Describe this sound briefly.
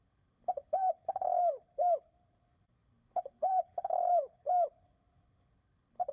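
Spotted dove cooing.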